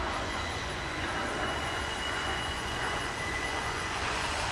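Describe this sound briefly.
Distant jet noise from Snowbirds CT-114 Tutor jets flying overhead in pairs: a steady rush with a faint high whine.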